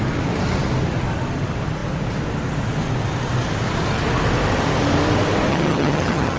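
Busy road traffic: a steady rumble of engines and tyres, with one engine rising and falling in pitch near the end.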